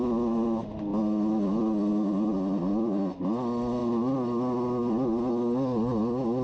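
Small two-stroke engine of a Valenti RME 50cc enduro bike running hard, its revs rising and falling over and over under changing throttle, with a brief drop about three and a half seconds in.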